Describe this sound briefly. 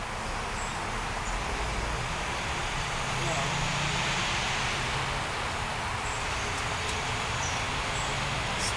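Steady outdoor background noise.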